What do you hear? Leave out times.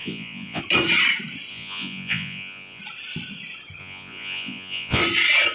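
Steel spatula and cookware clattering on an iron tawa and a steel plate: scattered sharp clinks and knocks.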